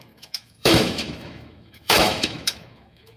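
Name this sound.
rifle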